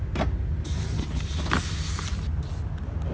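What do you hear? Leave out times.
Epson L-series ink tank printer running a head-cleaning cycle: a steady low hum with a few light clicks and rustles.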